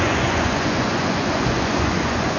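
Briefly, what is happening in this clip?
Steady wash of ocean surf, an even hiss with no distinct breaks.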